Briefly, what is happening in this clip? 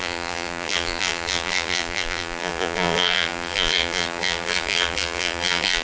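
Light clicks and small metallic clinks of steel threaded rods and nuts being handled and fitted into a plywood jig by hand, scattered irregularly with a few louder quick clusters.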